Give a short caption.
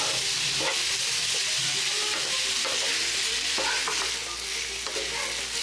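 Minced pork and prahok sizzling steadily as they are stir-fried in a nonstick pan, with a wooden spatula scraping and knocking against the pan now and then.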